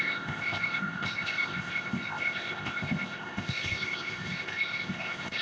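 Horizontal metal-cutting bandsaw running, its blade sawing through a thick round steel bar: a steady mechanical rumble with a steady whine over it.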